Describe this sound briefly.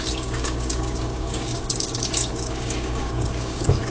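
Water poured from a plastic jug over a newborn's head in a plastic baby bath, trickling and dripping into the tub in small irregular splashes, over a low steady hum.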